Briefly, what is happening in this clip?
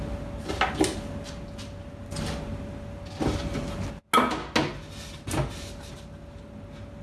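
Cordless drill driving screws into a wooden panel.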